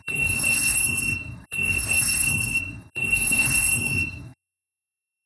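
Alarm buzzer of a motion detector sounding a string of long, high, steady beeps, one about every one and a half seconds, that stops about four and a half seconds in. It signals that the detector has picked up a person walking through its protected area during a walk test.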